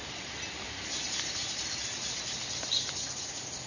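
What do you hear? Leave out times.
Rain falling on an umbrella canopy: a steady hiss of drops on the fabric.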